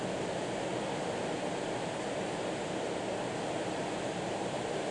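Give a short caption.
Steady rushing of flowing water, an even 'zaa' without breaks.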